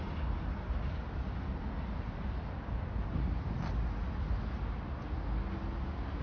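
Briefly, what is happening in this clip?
Freight train of boxcars rolling slowly away around a curve: a steady low rumble.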